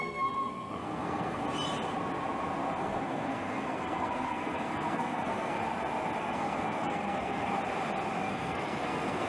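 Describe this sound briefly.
Light-rail trams running through an underground station: a steady rumble of wheels on rails.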